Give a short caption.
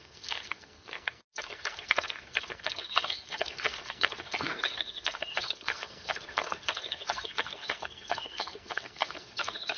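Irish wolfhound lapping water from a shallow stream: a fast, steady run of wet splashing laps.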